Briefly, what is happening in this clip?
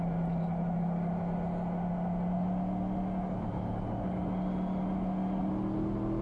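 Motorcycle engine running while riding, its note rising and falling with the throttle over a steady low rush of noise.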